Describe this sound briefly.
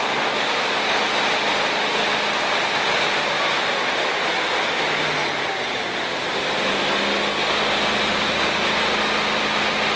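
Ford V8 engine running on a transmission dyno, driving a 4R70W automatic transmission. Its revs rise and fall several times.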